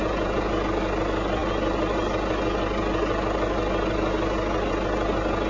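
A motor vehicle's engine running steadily, a low even drone with a constant hum.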